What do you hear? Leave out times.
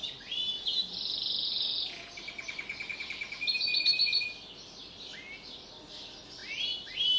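Domestic canary singing in phrases of rapid repeated notes and trills.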